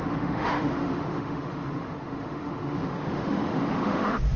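Steady engine and tyre noise inside a moving car's cabin, with brief whooshes of oncoming traffic passing near the start. Near the end the sound changes suddenly to a louder low rumble.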